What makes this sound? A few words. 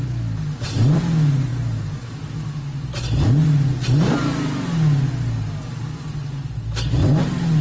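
car engine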